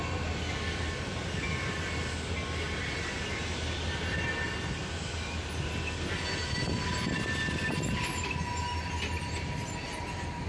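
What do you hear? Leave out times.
Freight train led by diesel locomotives rolling past.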